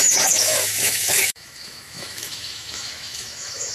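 Hot oil sizzling in a small frying pan, with a few light clinks of a fork against the pan, for about a second and a half. Then it cuts off abruptly to faint outdoor quiet.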